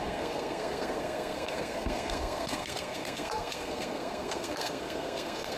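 Scattered knocks and taps of a metal-framed landing net holding a freshly caught fish being handled on a concrete walkway, over a steady background hiss.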